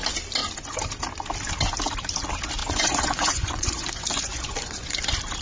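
Watermelon juice trickling and spattering into a plastic tub as crushed watermelon pulp is pressed by hand through a sieve, with many small irregular splashes.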